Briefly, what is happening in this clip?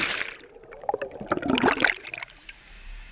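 Loud splash as a boy and an action camera plunge into pool water.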